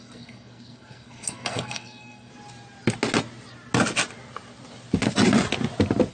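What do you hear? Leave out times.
Metal tweezers and a soldering iron clicking and tapping against a TV power-supply circuit board while a capacitor is desoldered. The clicks come singly and irregularly, about a dozen of them.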